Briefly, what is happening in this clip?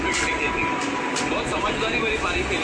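A television cricket broadcast playing in the room.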